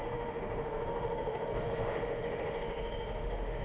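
A motor or engine running with a steady, constant-pitched hum.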